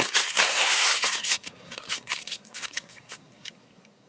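Asphalt shingles scraping with a gritty crunch as they are slid and laid into position on a shingled roof: a loud scrape for about the first second and a half, then lighter scattered scuffs and ticks.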